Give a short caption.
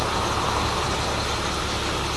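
Steady low rumble of a motor vehicle.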